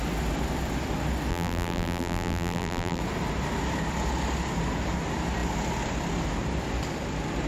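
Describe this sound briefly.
Several go-karts running laps together in a large indoor hall, making a continuous engine drone with a faint pitch that rises and falls.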